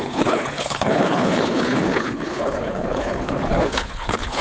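Skateboard wheels rolling over concrete in a steady, loud gritty rumble, with a few sharp clacks of the board: one about a second in and a couple near the end.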